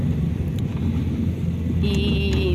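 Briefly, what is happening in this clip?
Car engine and road noise heard from inside the cabin as the car drives slowly uphill, a steady low rumble.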